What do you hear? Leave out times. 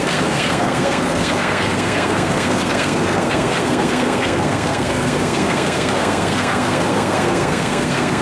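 Shredded scrap metal fragments rattling along a vibrating feeder and belt conveyor: a steady, dense clatter of small metal pieces over a low, even machine hum from the running shredding line.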